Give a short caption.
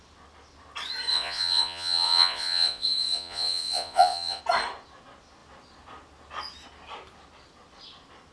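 Heavily pregnant Dobermann bitch in labour whining and whimpering in repeated short, high-pitched bursts.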